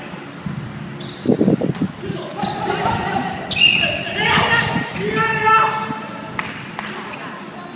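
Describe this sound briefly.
A basketball bouncing and players' sneakers squeaking on the wooden floor of an echoing indoor sports hall during a game.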